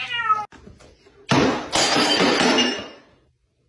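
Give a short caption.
A domestic cat meowing in three drawn-out, wavering yowls.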